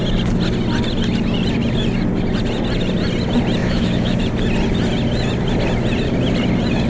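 Steady low hum of the party boat's engines, with many short, high calls from a flock of birds overlapping throughout.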